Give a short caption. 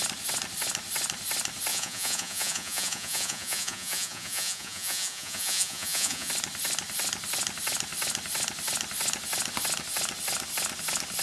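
Homemade double oscillating-cylinder model steam engine running on compressed air.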